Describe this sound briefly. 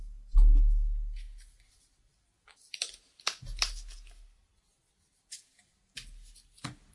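Trading cards being handled on a playmat: cards picked up, slid and set down, making scattered sharp clicks and rustles, with low thumps on the table.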